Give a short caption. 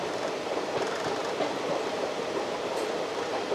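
Express train of ICF passenger coaches running at speed: a steady rumble and rush of wheels on rail with no clear clickety-clack rhythm.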